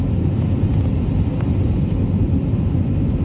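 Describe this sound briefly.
Loud, steady low rumble of aircraft engines and rushing air heard inside an airliner's cabin in flight, with a faint steady hum above it.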